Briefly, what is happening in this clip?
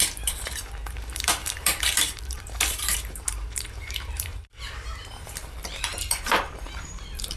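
Close-miked eating: wet chewing of dahi golgappa (puris in yogurt), with a steel spoon clicking and scraping on a steel plate. There are a few brief dropouts where the recording is cut.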